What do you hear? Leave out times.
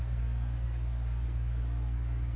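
Steady low rumble, an even background hum that does not change.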